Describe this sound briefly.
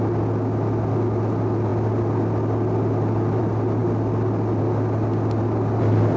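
Steady cabin noise of a CRJ-700 airliner in flight.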